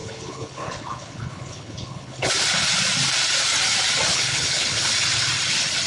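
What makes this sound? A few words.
frying pan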